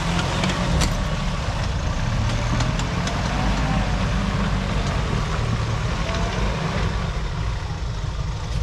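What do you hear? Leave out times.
Off-road 4x4 SUV engine working under load as the vehicle pushes through deep mud ruts.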